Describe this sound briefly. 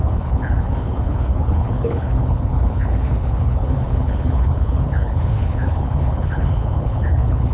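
Forest ambience: a steady high-pitched insect drone.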